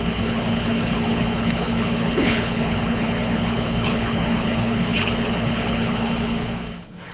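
Steady mechanical hum with a constant low tone, stopping about seven seconds in.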